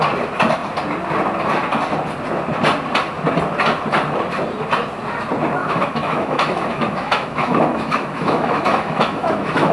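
Coaster ride cart rolling on steel rails through a tunnel: a steady rumble of wheels on track with irregular clicks and clacks.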